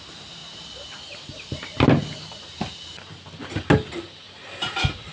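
A few sharp knocks and clicks as a metal router bit stacked with washers is handled and set down on a plywood workbench. The loudest knock comes about one and a half seconds in and another about three and a half seconds in, with smaller clicks between and after.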